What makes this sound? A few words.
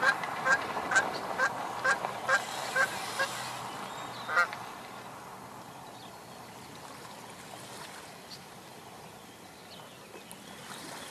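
bird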